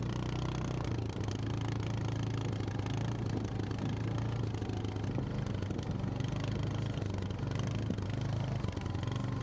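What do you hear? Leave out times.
ATV engine running steadily under way.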